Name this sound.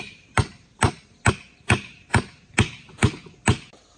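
chopping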